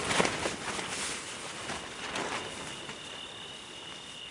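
Wind gusting against a tent in a windstorm, the tent fabric flapping and rustling with a few sharp snaps near the start, then easing off. A faint steady high tone runs underneath in the second half.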